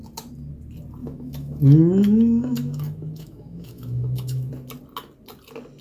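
A vocal moan about one and a half seconds in that rises in pitch and then holds, followed a little later by a lower, steady hum. Soft chewing and lip-smacking clicks go on throughout.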